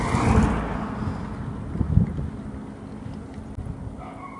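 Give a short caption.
A car passing on the road.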